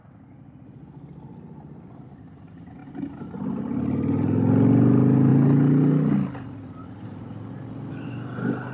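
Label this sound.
motorcycle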